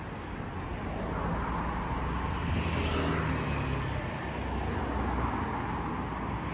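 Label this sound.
road traffic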